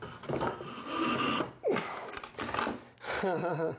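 Sharp metal knocks and clatter as a 40-pound weight is set onto a joint-strength test fixture and the brazed aluminum tube joint under it gives way. Near the end comes a man's short exclamation.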